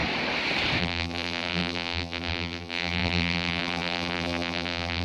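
Sea washing along a rocky shore, its hiss swelling about halfway through, with wind gusting on the microphone. The sound cuts out for an instant near the end.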